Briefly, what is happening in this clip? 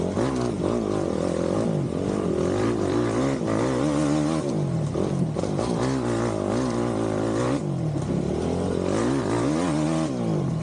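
Off-road vehicle engine revving up and down, its pitch rising and falling again and again without a pause.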